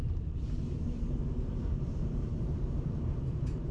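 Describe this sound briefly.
Inside a moving passenger train carriage: a steady low rumble of the train running on the rails.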